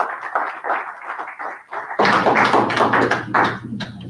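Audience applauding: many hands clapping in an irregular patter, which grows louder about two seconds in.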